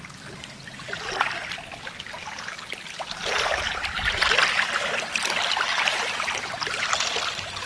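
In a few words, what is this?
lake water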